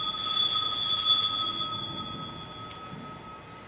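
Altar bell rung at the elevation of the consecrated host: a bright, shimmering chime for about two seconds, then its ringing dies away slowly.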